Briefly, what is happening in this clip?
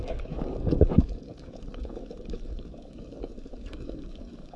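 Underwater sound picked up through a camera housing.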